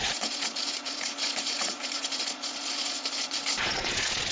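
Gloved hands tossing seasoned spring cabbage and wild chive leaves in a bowl: plastic gloves crinkling and wet leaves rustling and squelching in a quick, irregular run of soft crackles.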